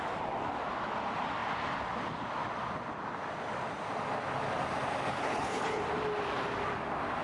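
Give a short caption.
Steady traffic noise of heavy lorries and cars passing on a motorway: tyre noise mixed with diesel truck engines, without a break.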